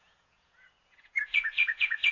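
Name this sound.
bird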